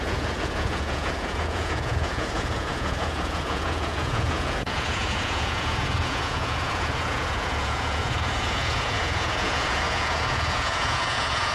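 Ex-Réseau Breton 4-6-0 steam tank locomotive E327 approaching with its train, the running noise and hiss growing steadily louder as it nears.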